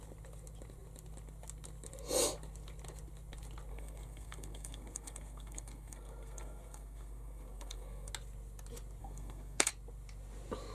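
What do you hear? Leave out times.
Light, scattered clicks and taps of a hex driver turning out small screws from an RC buggy's plastic top plate, over a steady low hum.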